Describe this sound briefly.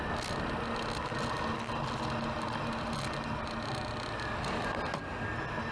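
Road traffic at a city intersection heard from a bicycle.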